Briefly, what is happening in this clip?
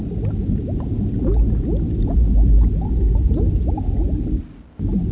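Bubbling, gurgling water with a heavy low rumble.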